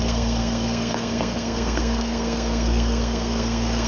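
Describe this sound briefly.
Chicken pieces and a tomato, garlic and ginger base cooking in a non-stick frying pan with a low, steady sizzle.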